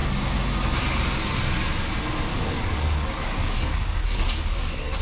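Truck engine and road noise heard from inside the cab while driving: a steady low rumble, with a brief hiss about a second in.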